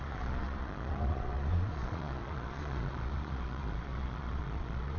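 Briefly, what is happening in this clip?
Caterpillar M315 wheeled excavator's diesel engine running steadily.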